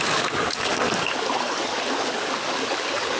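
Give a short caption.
Steady rush of flowing stream water.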